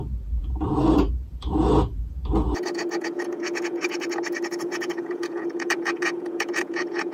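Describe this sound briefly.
Small silver ring being sanded by hand with an abrasive stick or file: a dry scratching of abrasive on metal.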